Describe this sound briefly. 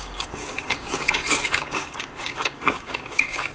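A person eating close to the microphone, chewing and crunching food with irregular crisp crunches and mouth clicks.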